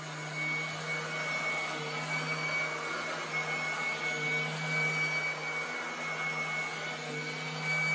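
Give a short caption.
Royal commercial upright vacuum cleaner running over carpet: a steady motor hum with a high, screaming whine on top. The level rises and falls a little as the vacuum is pushed back and forth.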